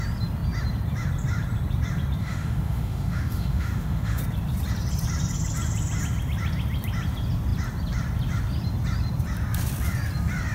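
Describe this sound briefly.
Birds calling in the background in repeated series of short calls, over a steady low rumble.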